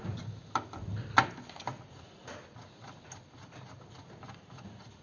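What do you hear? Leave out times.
Hands working on a DVR's opened metal case: a low rustle of handling with a few sharp clicks and taps of a screwdriver and parts against the metal.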